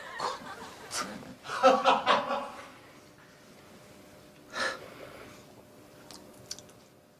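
Laughter and breathy chuckling in short bursts, a louder one about one and a half seconds in and a brief one about four and a half seconds in, with quiet in between.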